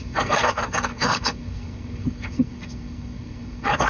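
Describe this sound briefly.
Lego bricks being handled and pressed into place on a Lego vacuum engine, their cylinder wall pieces slick with olive oil: quiet, irregular plastic clicks and light scrapes, spaced out with short pauses between them.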